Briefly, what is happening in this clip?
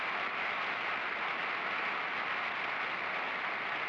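Studio audience applauding, starting suddenly and holding steady.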